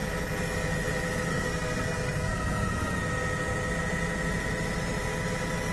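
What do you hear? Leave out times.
Helicopter cabin noise in flight: a steady low rotor and engine rumble with a constant high whine over it, heard from inside the cabin.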